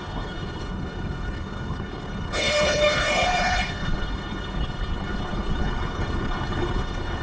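Tractors' diesel engines running in a slow-moving column, with one horn blast of a little over a second, a high, steady multi-tone honk, nearly two and a half seconds in.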